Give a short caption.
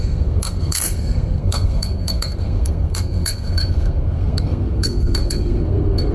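Butterfly knife (balisong) being flipped: a string of sharp metallic clicks and clacks at uneven intervals as the handles swing around the pivots and knock together.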